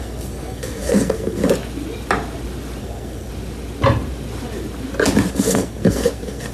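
Irregular clinks and knocks of kitchen handling: a glass jar of bouillon and a spoon knocking against the jar and the pans as bouillon is added to a saucepan, about ten short sharp sounds with quiet gaps between.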